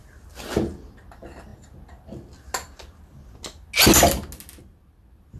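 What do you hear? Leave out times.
Stripped-down chainsaw body and parts being handled on a workbench.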